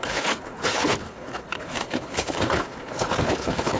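Irregular clatter of clicks and knocks, several a second, from things being handled and knocked together.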